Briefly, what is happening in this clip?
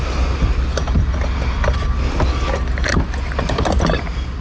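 Metal and glass scrap being handled and broken apart: scattered clinks and clatters.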